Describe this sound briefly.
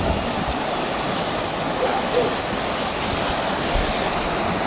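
Creek water rushing and splashing around an inflatable tube drifting through a shallow, rocky riffle.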